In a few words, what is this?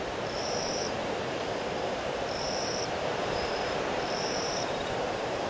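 wind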